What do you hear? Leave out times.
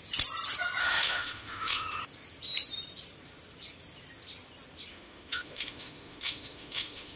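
Hand pruning shears snipping tomato stems: a run of sharp, irregular clicks, some coming in quick pairs. Birds chirp behind.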